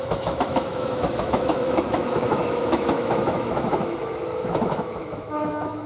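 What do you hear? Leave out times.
A Tobu electric train passing on the track, its wheels clacking over the rail joints under a steady hum.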